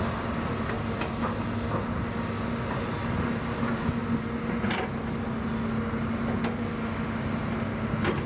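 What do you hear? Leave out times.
Shantui-built Matador ME315 crawler excavator's diesel engine running under load with a steady low drone, while soil drops from the bucket into a dump truck's steel bed with occasional knocks.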